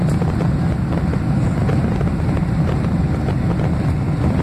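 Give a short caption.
Steady engine and airflow noise inside the cabin of a Boeing 767-300ER climbing after takeoff, from its two General Electric CF6-80C2B6 turbofans, heaviest in a deep low rumble.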